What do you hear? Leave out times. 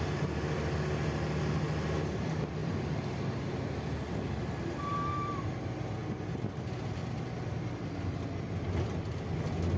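Engine and road noise heard from inside the cab of a heavy vehicle driving through town.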